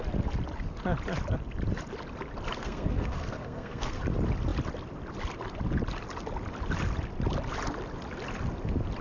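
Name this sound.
footsteps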